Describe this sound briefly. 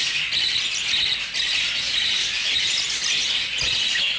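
Budgerigars chattering with a steady, dense run of high chirps.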